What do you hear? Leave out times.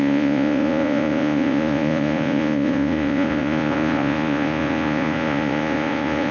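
Steady machinery hum: a strong low drone with fainter higher tones above it, swelling and fading a little.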